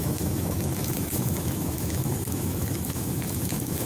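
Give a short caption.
Wood fire crackling in a fireplace.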